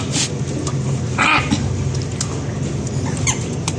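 Labrador puppy giving short, high whimpering cries while being bathed: a brief rising one at the start and a louder one about one and a half seconds in.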